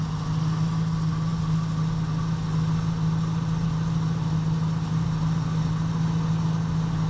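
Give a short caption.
2002 Chevrolet Camaro SS's 5.7-litre LS1 V8 idling steadily.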